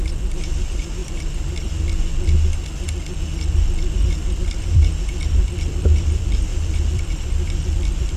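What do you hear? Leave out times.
Underwater sound during trolling: a constant low rumble of water rushing past the towed camera, with a steady hum from the boat's motor carried through the water and faint ticking.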